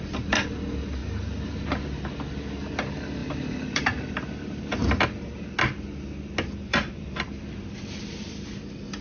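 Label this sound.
hand tools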